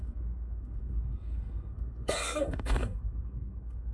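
A single short cough about halfway through, over the steady low rumble of a car driving, heard from inside the cabin.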